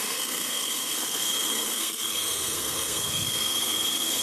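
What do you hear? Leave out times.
Electric hand mixer's motor whining steadily as its twin beaters whip fresh cream.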